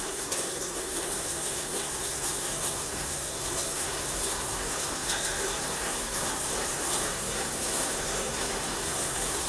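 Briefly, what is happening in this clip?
Large insert face mill on a 5-axis bridge gantry mill cutting a curved metal surface under coolant: a dense, steady cutting noise full of fine crackle, with a steady hum underneath.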